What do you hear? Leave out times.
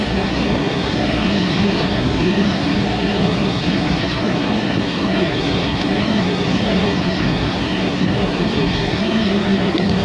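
Steady hum of an idling car engine and fan, with a slow, regular low throb underneath.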